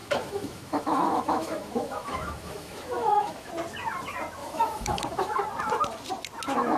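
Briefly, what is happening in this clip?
A small flock of Marans and gold-laced Wyandotte chickens clucking throughout.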